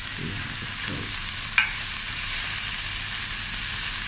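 Diced onions, cinnamon sticks and cardamom pods sizzling steadily in hot oil in a stainless steel pan, stirred with a wooden spoon, with one sharp click about two seconds in.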